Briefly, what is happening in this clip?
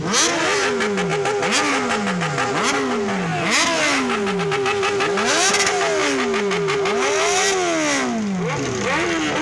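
Sport motorcycle engine revved hard while standing still: a run of quick throttle blips that rise and fall.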